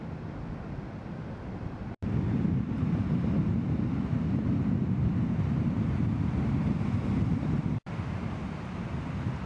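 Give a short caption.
Wind buffeting the microphone over the wash of surf, in several outdoor sections that change in loudness at four abrupt cuts.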